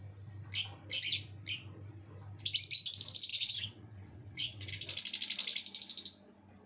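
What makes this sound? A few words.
lovebird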